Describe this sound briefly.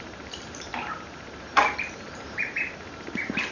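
Indian Runner ducklings peeping in short runs of high chirps while paddling in shallow bathtub water, with small splashes and drips throughout.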